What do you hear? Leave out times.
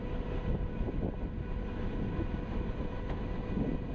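High-speed catamaran ferry Condor Vitesse under way: its engines give a steady drone with a constant hum, heard from the open deck over a rush of wind and water.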